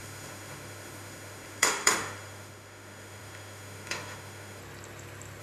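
A slotted metal spoon stirring lasoda pickle through oil and spices in a metal pan. The spoon clinks sharply against the pan twice about one and a half seconds in and once more a couple of seconds later, over a steady low hum.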